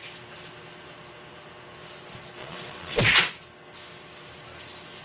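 A large cardboard box being handled while a PC case is pulled out of it, with one loud, brief cardboard scrape about three seconds in.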